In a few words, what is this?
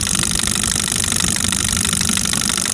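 relay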